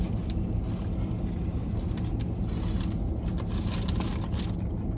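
Steady low hum of a car idling, heard from inside the cabin. Over it come a few faint clicks and rustles of chewing and of the paper sandwich wrapper.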